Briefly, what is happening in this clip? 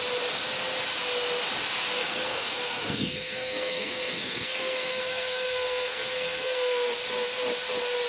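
Angle grinder with a sanding disc grinding a steel knife blade: a steady motor whine over a hiss of abrasion, throwing sparks.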